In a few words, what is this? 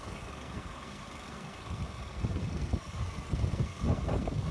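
train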